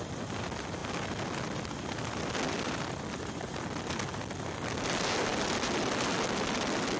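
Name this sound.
wind noise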